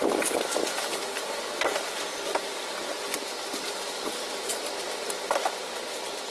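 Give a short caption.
Wicker patio furniture being moved and set down: faint scattered knocks and clicks.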